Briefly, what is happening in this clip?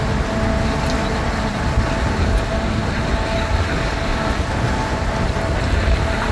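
Steady low rumble and machinery hum of the cruise ship Carnival Sunrise as it comes alongside the pier, with faint steady tones that fade in and out over the rumble.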